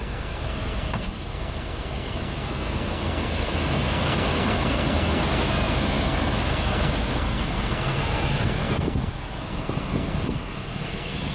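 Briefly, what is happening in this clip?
Honda Acty HA4 kei truck's small three-cylinder engine and road noise heard from inside the cab while driving.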